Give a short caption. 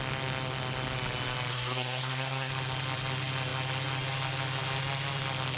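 Multirotor drone's propellers and motors buzzing steadily as it hovers and turns.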